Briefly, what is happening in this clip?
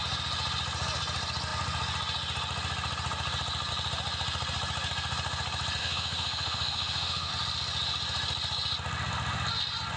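Engine of a trailer-mounted portable sawmill running steadily.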